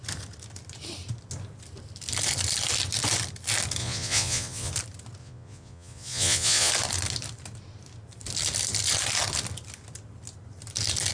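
Foil trading-card pack wrappers being torn open and crinkled by hand, in about five short bursts a couple of seconds apart.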